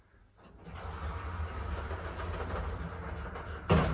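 KONE MonoSpace lift running with a steady low rumble that swells up about a second in, ending in a sharp knock near the end.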